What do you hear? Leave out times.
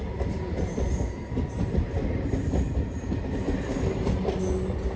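Indian Railways passenger coaches passing close by at speed. A steady heavy rumble is broken by a constant clatter of wheels over rail joints, with a faint metallic whine above it.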